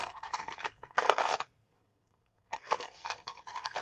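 Minifigure packaging being torn and crinkled open by hand, in two noisy stretches with a pause of about a second between them.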